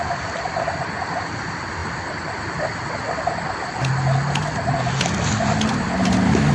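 An origami paper jumping frog is pressed down and flicked on a wooden tabletop, making light paper clicks and taps from about four seconds in, the sharpest near the end as it springs away. Under it is a steady chirping, croaking background.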